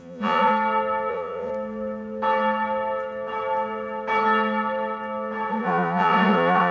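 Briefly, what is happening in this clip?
Full peal of four swinging bronze church bells cast by Perner of Passau in 1972, tuned cis1, e1, fis1 and a1. The bells come in one at a time.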